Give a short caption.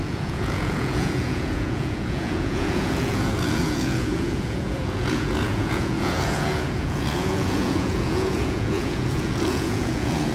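Several motocross bikes riding a supercross track, their engines running and revving together in a steady loud din that carries through a large indoor arena.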